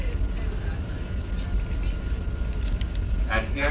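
Steady low rumble of a moving tour bus, engine and road noise heard from inside the cabin.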